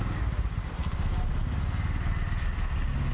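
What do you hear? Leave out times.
Vehicle engines running close by as a car and a three-wheeler auto-rickshaw pass each other on a narrow road, with rushing road and air noise over the engine sound.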